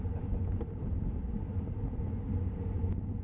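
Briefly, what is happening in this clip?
Steady low rumble of wind and road noise on a camera riding with a road bicycle at racing speed.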